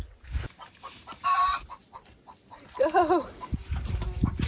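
Domestic hens clucking: a short squawk about one and a half seconds in, then a wavering call about three seconds in and another near the end. Low thumping noise runs under the last second or so.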